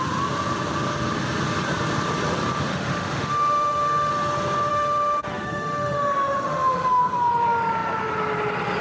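Aircraft engine passing overhead: a loud, steady whining tone that glides slowly down in pitch as it goes by, with a second tone rising in pitch near the end.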